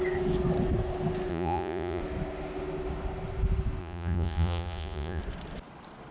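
Level crossing barrier's hydraulic pump whining at a steady pitch as the barrier arm rises, cutting out about four seconds in, followed by a few clunks as the arm settles upright. A low rumble underneath dies away about five and a half seconds in.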